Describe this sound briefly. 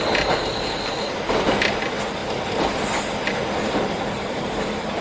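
Inside a JR Hokkaido KiHa 40 diesel railcar as it slows into a station: a steady rumble.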